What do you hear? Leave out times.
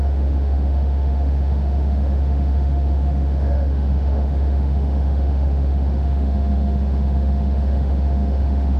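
Aircraft engine running steadily, heard from inside the cabin: a loud, even low hum.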